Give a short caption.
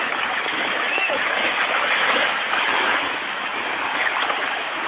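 Ocean surf washing onto a beach.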